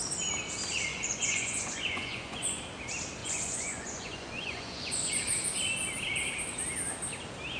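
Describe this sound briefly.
Forest birdsong.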